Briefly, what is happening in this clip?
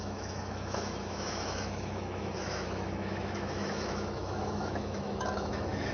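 Engine of heavy road-paving equipment running steadily.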